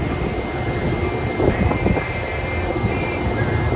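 Electrify America DC fast charger running its cooling fans as a charging session starts: a steady whooshing drone with a faint, thin high-pitched whine.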